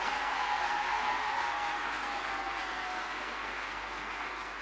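Audience applauding, at its fullest about a second in and then slowly fading, with a faint held voice-like tone over it for the first three seconds.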